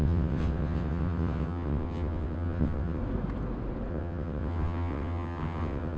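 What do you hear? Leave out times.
Cabin sound of a 1993 SAAB 900 Turbo S under way: its 2.0-litre turbocharged 16-valve four-cylinder engine with tyre and road rumble.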